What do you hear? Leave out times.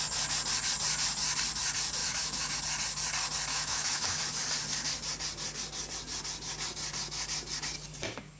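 Hand sanding a sealer-coated timber panel with 360-grit no-fill paper on a soft sanding block: quick back-and-forth rasping strokes, flatting the nitrocellulose sanding sealer ready for the top coat.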